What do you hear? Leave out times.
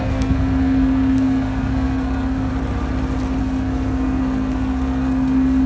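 Tractor diesel engine running steadily while towing a slurry vacuum tanker that is spreading liquid manure.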